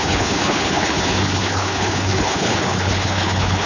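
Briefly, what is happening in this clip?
Kubota DC70 rice combine harvester running under load as it cuts and threshes standing rice: a steady diesel engine drone with a noisy rush of machinery over it.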